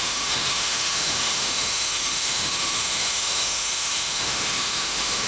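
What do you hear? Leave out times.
Scroll saw running and cutting through a wood board, a fast steady buzz of the reciprocating blade with a thin steady whine.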